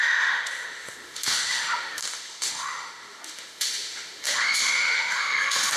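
Kendo kiai: high-pitched shouted yells from female fencers, one at the start and a longer one from a little before four and a half seconds in, with sharp cracks of bamboo shinai clashing and stamping feet on the wooden floor in between.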